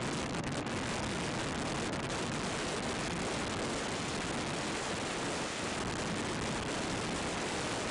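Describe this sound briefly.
Wind rushing over the microphone of a moving motorcycle.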